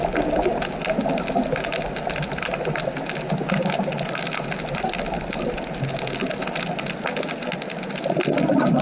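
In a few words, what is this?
scuba bubbles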